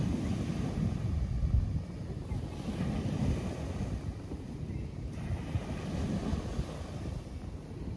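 Ocean surf washing up a sandy beach, with wind rumbling on the microphone; one wave's wash swells louder around the middle.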